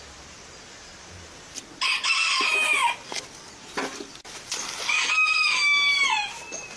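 A rooster crowing twice, once about one and a half seconds in and again, longer, around four and a half seconds in, each crow ending on a falling note.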